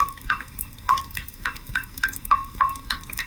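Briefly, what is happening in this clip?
Water dripping.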